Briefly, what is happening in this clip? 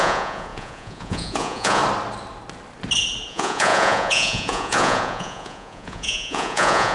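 Squash rally.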